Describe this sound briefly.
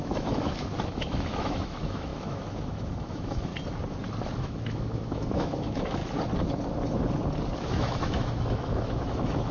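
Four-wheeled dryland dog cart rolling fast along a forest trail, its knobby tyres running over dirt and fallen leaves, with many small knocks and rattles from the frame. Wind rushes across the microphone throughout.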